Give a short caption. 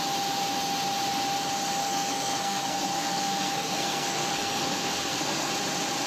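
Vertical turret lathe running under cut, its tool turning a large rotating metal ring and peeling off chips: a steady, even machine noise with a steady high whine throughout.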